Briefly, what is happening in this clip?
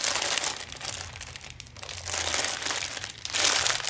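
Clear plastic bag of a stamped cross-stitch kit crinkling and crackling as hands handle and open it.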